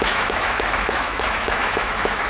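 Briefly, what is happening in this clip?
Audience applauding.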